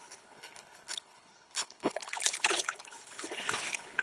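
Splashing in shallow river water as a small fish is let go from the hands and darts off: two bursts of splashing a little past halfway, the first the louder, then the sound cuts off abruptly just before the end.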